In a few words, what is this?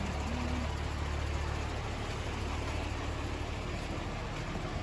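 truck engine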